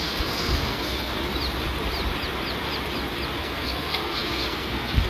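Steady rain falling, with a bird chirping over it in a quick run of short, high, falling notes, about three a second.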